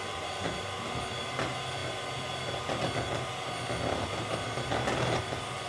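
Electric hand mixer running steadily, its beaters whisking eggs to a froth in a plastic bowl, with a few light clicks.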